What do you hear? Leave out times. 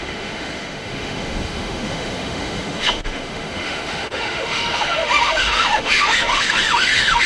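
Ocean surf washing against the rocks below, with wind on the microphone.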